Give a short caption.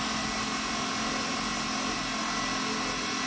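Metal lathe running fast with a motorcycle crankcase spinning in its chuck while the boring tool cuts out the cylinder opening: a steady machining whir with several constant pitches.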